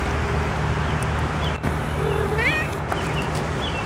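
A cat gives one short meow about two and a half seconds in, over a steady low hum in the background.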